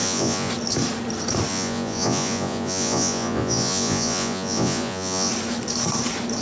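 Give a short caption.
Hands rubbing dry flour, semolina and oil together in a stainless steel bowl, working the oil into the flour before any water goes in.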